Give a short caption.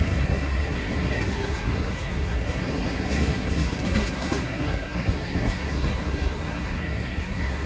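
A train rolling past, its wheels and cars making a steady low rumble.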